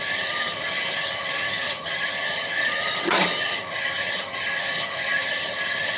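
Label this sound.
motor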